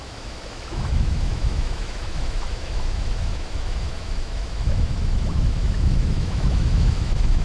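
Wind buffeting the microphone: a loud, low rumble that starts about half a second in and surges and eases.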